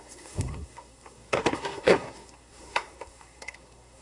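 Scattered metal clinks and knocks from a ratchet extension and spark plug socket as a loosened spark plug is backed out and drawn up its plug tube, with a denser cluster of knocks in the middle.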